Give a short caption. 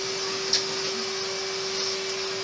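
Henry canister vacuum cleaner running with a steady hum and hiss as its nozzle sucks caked dust out of a desktop PC case.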